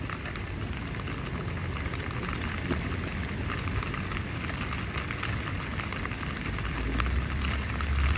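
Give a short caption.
Steady rain falling on a tent's fabric: a constant hiss of many separate drop hits.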